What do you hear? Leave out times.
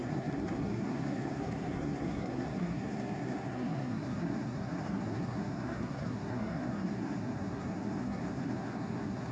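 JCB 3DX backhoe loader's diesel engine running steadily while the backhoe arm works.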